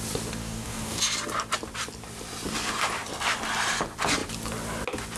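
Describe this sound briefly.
Close-miked eating of soft tiramisu cake: wet lip smacks and chewing, with a wooden spoon scraping and knocking in a plastic container. A steady low hum runs underneath.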